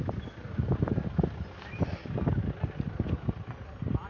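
Wind buffeting a phone's microphone: irregular low rumbles and thumps.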